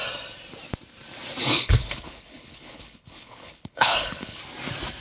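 A man huffing out three noisy puffs of breath, with a single sharp click a little after half a second in.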